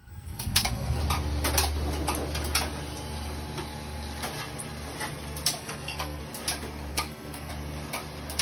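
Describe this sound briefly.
Standing seam roll-forming machine running as a metal roof panel feeds through its rollers: a steady low hum with metallic rattling and clicking.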